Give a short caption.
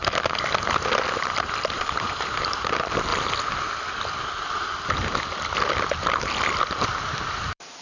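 Waterfall water pouring and splashing onto rocks close to the microphone, a dense crackling rush. It cuts in and out abruptly.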